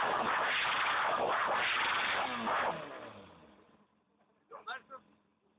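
Yamaha XJ600 Diversion's inline-four engine revved hard through a Scorpion titanium exhaust, held loud for about three seconds, then the revs fall away and it settles to a quiet idle.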